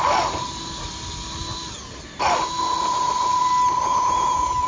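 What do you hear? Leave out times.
Small electric motor whine from an RC4WD Trail Finder 2 scale crawler working up a boulder, starting and stopping.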